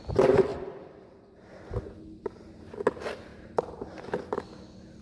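Cruiser skateboard rolling on a concrete floor. About half a second in comes a loud scuff of a shoe pushing off the ground, followed by scattered sharp clicks and knocks.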